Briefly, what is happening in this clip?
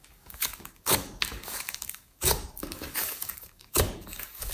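Glossy slime being squeezed, stretched and folded by hand. It makes irregular sticky clicks, pops and crackles as air pockets in it burst and its surface tears apart.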